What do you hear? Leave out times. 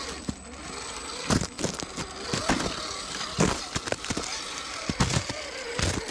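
Traxxas TRX-4 Sport RC crawler driving over snow and ice: its electric drivetrain whines, rising and falling with the throttle, while the tyres crunch through icy snow.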